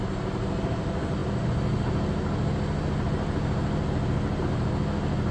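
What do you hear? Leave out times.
Haier HLC1700AXS washer/dryer combo in its final spin with an unbalanced load.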